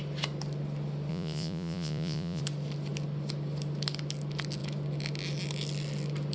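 Foil trading-card pack being crinkled and torn open by hand: scattered sharp crackles, with a denser tearing rustle about five and a half seconds in.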